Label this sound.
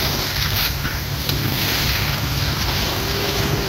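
waves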